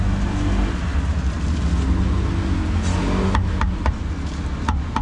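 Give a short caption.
Meat cleaver chopping roast pork on a thick round wooden block.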